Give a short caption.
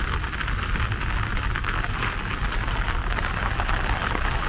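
A small bird calling repeatedly in short, high, falling notes, over a steady hiss of light rain.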